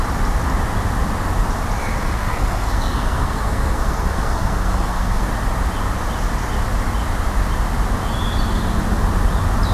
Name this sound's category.
Soundscapes > Nature